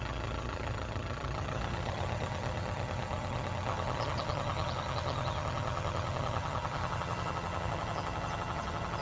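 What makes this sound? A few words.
tractor engine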